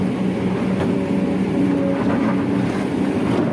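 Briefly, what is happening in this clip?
Kobelco hydraulic excavator's diesel engine running and working under load, its pitch rising and falling as it digs, with repeated clatter and knocks of stone and soil.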